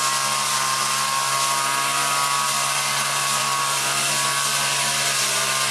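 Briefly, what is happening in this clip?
Petrol brush cutter engine running at high revs while cutting dense weeds.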